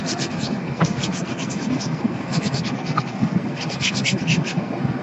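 Folded paper towel rubbed quickly back and forth over charcoal on drawing paper to blend it. It makes a fast scrubbing swish, about six strokes a second, in short runs with brief pauses.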